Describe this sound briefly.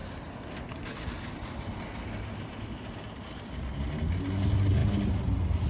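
Empty metal shopping cart rolling across asphalt, its wheels rattling with a low rumble.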